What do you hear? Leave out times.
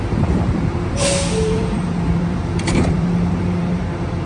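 R211S subway train standing at the platform with a steady hum from its equipment.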